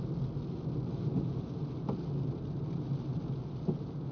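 Inside the cabin of a Renault Zoe electric car driving on a wet road in the rain: a steady low rumble of tyres on the wet road and rain on the car, with a few faint knocks.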